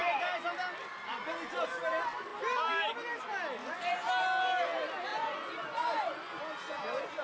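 Many overlapping voices of press photographers calling out at once, a steady jumble of shouted speech.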